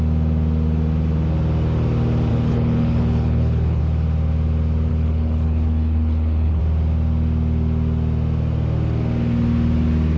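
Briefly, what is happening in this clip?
Cabin drone of a Britten-Norman Islander in cruise, its twin Lycoming O-540 piston engines and propellers running steadily.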